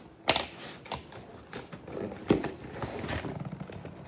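Hands handling and pulling at a parcel's packaging: irregular rustling and scraping with sharp knocks, the loudest about half a second in and again about two and a half seconds in.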